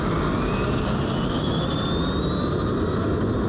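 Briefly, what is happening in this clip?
Onboard sound of an Arrma Limitless RC car's brushless electric motor and drivetrain at full speed on asphalt: a whine rising in pitch over loud wind and tyre roar, falling away and rising again later.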